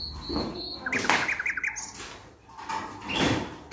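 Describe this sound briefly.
Caged canaries chirping and calling, with short rapid trills and rising call notes, plus a few knocks from the cages.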